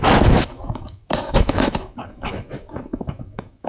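Irregular clicks, taps and short rustles, with a louder rustling burst at the start and a brief pause near the end.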